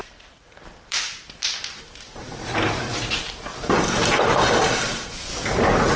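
A few sharp clicks as the foot-operated caster tabs of a mobile base are pressed down, then, from about two and a half seconds in, the jointer stand rolling on its casters across the concrete floor, louder near the middle.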